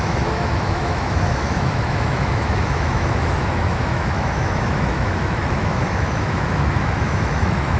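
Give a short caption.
Steady rush-hour road traffic noise, a constant low rumble.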